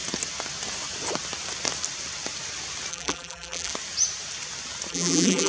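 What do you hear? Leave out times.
Forest ambience.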